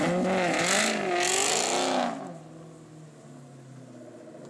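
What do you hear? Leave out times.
2004 Ford Mustang SVT Cobra's supercharged 4.6-litre DOHC V8, through a catless exhaust with Dynomax bullet mufflers, accelerating hard several times. Its pitch rises and drops back through gear changes, between stretches of steadier running and a quieter dip.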